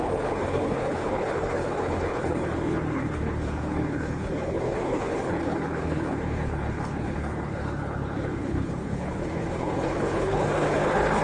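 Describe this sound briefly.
Motor scooter engine running under way.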